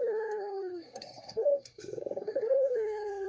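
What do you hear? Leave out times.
Puter (ringneck dove) cooing.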